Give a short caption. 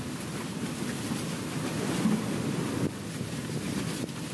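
Wind buffeting the microphone: a steady, uneven low rush with no speech over it.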